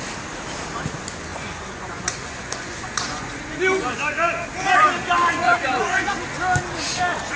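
Players' voices calling on an outdoor football pitch, fainter than the nearby sideline talk, over steady outdoor background noise. The calls come in the second half; the first half has only the background and a few sharp ticks.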